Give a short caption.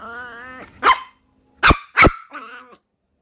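Miniature pinscher barking and growling: about ten short, sharp barks, broken up by three longer growls.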